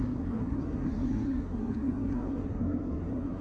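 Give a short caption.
Steady low engine-like drone holding several pitches.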